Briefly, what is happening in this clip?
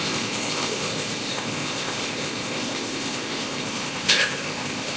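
Steady hiss of steam from a stainless-steel steamer pot of boiling water.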